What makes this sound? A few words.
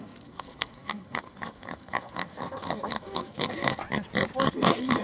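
dog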